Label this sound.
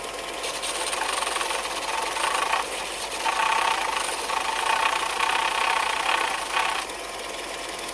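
belt sander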